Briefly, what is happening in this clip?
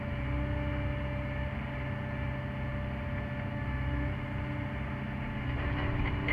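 Sany SY50U mini excavator's diesel engine running steadily under hydraulic load, heard from inside the cab.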